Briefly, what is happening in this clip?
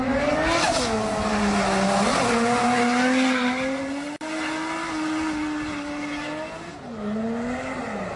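Drift car sliding through a corner in tyre smoke, its engine revving up and down again and again at high rpm, with tyre squeal.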